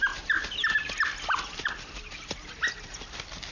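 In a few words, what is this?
bird flock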